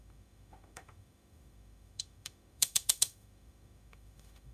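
Small plastic clicks from handling a lipstick-style tube and pulling its cap off: a couple of light clicks, then a quick run of four louder, sharp clicks about three seconds in.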